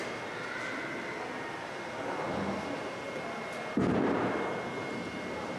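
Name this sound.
bowling ball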